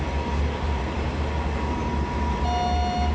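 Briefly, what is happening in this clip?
Passenger train carriage interior noise while running: a steady low rumble with a faint high whine.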